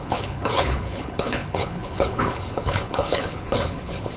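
A wooden chopstick and hand tossing chopped vegetables in a stainless steel mixing bowl: irregular clicks and taps against the metal, about three a second.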